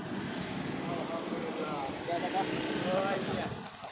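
Steady low rumble of a motorcycle engine idling close by, under indistinct talking.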